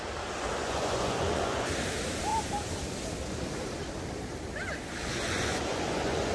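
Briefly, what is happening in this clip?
Sea waves breaking and washing up on a sandy beach, a steady surf that swells and eases.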